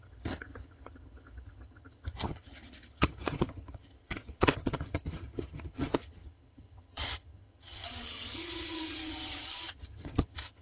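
Hand screwdriver turning a screw into wood, with scattered clicks and knocks of small wooden parts being handled. Past the middle comes about two seconds of steady rasping rub with a wavering squeak, wooden parts rubbing together, then another knock.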